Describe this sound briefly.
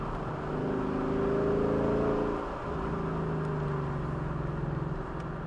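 Engine of the vehicle being driven.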